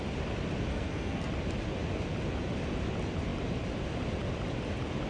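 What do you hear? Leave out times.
Steady rush of water pouring through a dam's open spillway gates and churning in the tailwater below.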